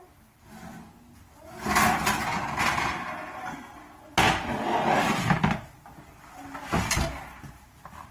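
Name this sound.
skillet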